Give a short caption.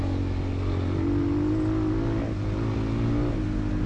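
Dirt bike engine running steadily at moderate revs while ridden along in one gear, its pitch rising and falling a little with the throttle, mixed with riding noise.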